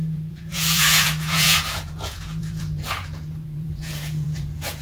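Foam blocks rubbing and scraping as they are stacked into a platform: one long rub about a second in, then a few short scuffs.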